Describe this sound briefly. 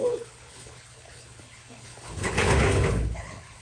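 Aluminium jon boat hull being handled and set down onto wooden sawhorses.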